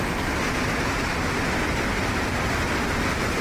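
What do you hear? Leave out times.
Flash-flood torrent of muddy water surging down a street, a loud steady rush of churning water.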